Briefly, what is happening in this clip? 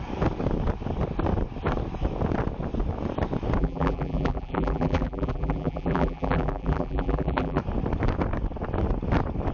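Wind rushing over the microphone and tyre and road noise from a road bike riding fast.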